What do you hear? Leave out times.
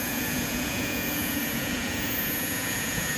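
TGV high-speed train pulling in along an underground station platform and braking.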